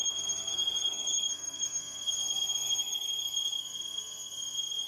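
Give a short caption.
Lathe cutting tool squealing against a spinning metal roller during a turning cut: a steady high-pitched whistle over the low hum of the machine.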